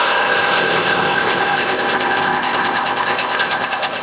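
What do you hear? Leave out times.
Vertical milling machine running, its spindle turning a boring head on power downfeed to open out a hole in a plate: a steady mechanical whine of several fixed tones.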